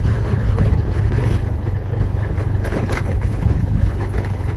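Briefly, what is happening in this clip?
Motorcycle engine running steadily while riding over an unpaved dirt road, with a steady low hum under rough road and wind noise.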